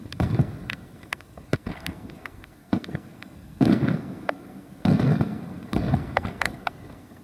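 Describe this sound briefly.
Aerial firework shells bursting in quick succession.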